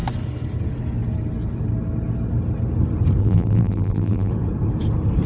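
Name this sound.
car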